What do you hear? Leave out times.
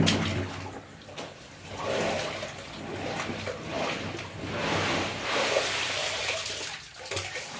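Sewage water sloshing and splashing as a worker scoops sludge and debris out of a blocked manhole by hand, in uneven surges that rise and fall.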